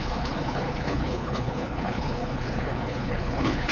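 City bus engine running steadily while floodwater sloshes across the bus floor, with a sudden loud surge of noise just before the end.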